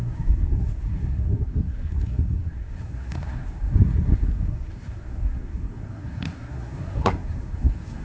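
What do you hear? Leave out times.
Footsteps on dry grass and dirt with irregular thumps and a few sharp clicks from the handheld camera.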